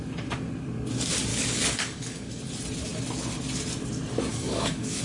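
Cardboard box and paper packaging being handled: rustling and scraping with a few light knocks, over a steady low hum.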